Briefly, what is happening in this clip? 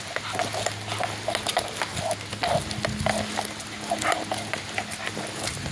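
Walking on a concrete path with two small leashed dogs: quick, irregular taps and clicks of footsteps and the dogs' claws and tags on the pavement.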